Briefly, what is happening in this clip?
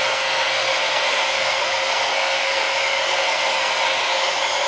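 Cordless drill running at steady speed, spinning a short aluminum arrow-shaft tube in its chuck while a mill bastard file is held against the turning tube to cut a 45-degree shoulder taper. The sound is a steady motor whine with the file's rasping hiss on the aluminum over it.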